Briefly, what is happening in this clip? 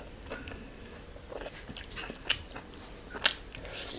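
Close-up mouth sounds of someone eating curried meat by hand: biting and wet chewing, with many sharp clicks and smacks.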